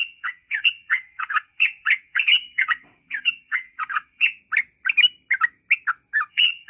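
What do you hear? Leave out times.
A trucukan (yellow-vented bulbul) singing 'ngropel'.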